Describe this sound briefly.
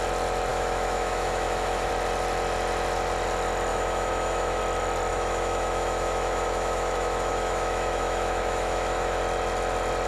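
Handheld hair dryer running steadily.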